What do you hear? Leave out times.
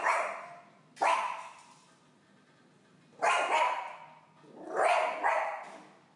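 Small curly-coated pet dog barking at hens: about nine sharp barks, singly and in pairs.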